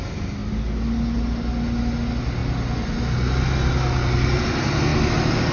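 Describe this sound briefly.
Double-decker bus engines running in slow street traffic, a steady low hum.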